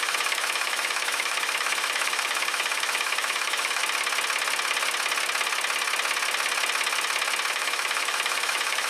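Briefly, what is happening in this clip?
Ford 3910 tractor's three-cylinder engine idling steadily, running after sitting unstarted for about a month.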